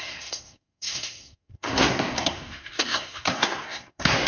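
Clattering and scraping of a stud welding gun and small metal studs being handled on a steel workbench, in several short bursts of clinks and knocks with brief silent gaps between.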